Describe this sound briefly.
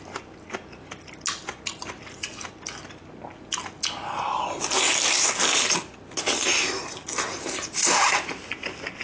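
Close-miked eating of seolleongtang with somyeon noodles.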